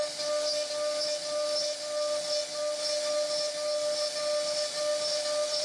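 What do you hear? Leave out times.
CNC router spindle running with a steady high whine while its bit cuts into wood, over a hissing cutting noise. The whine drops out briefly a few times.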